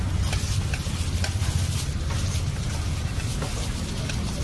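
A gloved hand mixing mashed potato stuffing in a wide steel plate: wet squishing and rustling, with a few light clicks against the metal, over a steady low hum.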